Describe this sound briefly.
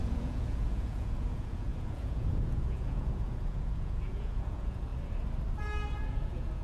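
Steady low rumble of road traffic.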